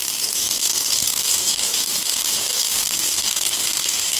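Stick-welding arc from a 1/8-inch 7018 electrode burning on rusty, unprepped steel plate. It is a steady crackling sizzle with scattered pops, and it starts suddenly as the arc strikes.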